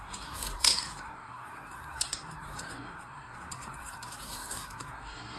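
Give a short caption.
A knife blade carving a hard bar of soap: irregular crisp crackles and snaps as chips break off and fall.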